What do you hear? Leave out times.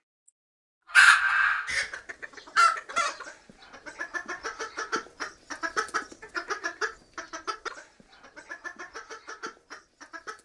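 Chickens clucking.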